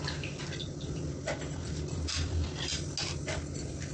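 Soaked lentils being added into a stainless-steel mixer-grinder jar: a few light clicks and taps against the steel, about five in the last two and a half seconds.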